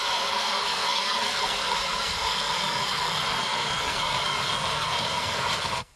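Ice auger driven by a handheld cordless drill, boring down through lake ice: a steady whirring grind with a constant whine that cuts off sharply about six seconds in.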